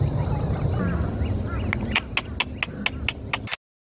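White ibis giving a rapid series of about eight short calls, about four a second, starting about two seconds in, over faint chirping of small birds. The sound cuts off abruptly near the end.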